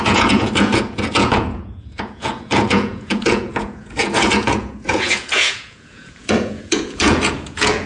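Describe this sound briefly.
Hooked end of a paint can opener scraping paint out of the seal channel in a VW Beetle's steel front hood, metal rasping on metal in repeated strokes. It clears the paint that would stop the rubber hood seal from being pulled through the channel.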